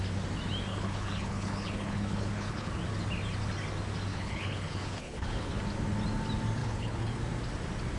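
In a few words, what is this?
birds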